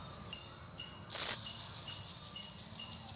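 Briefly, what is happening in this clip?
Insects chirping in a steady rhythm of short repeated chirps over a constant high drone.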